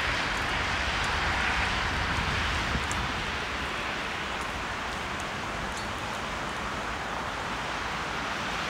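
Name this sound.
bird flock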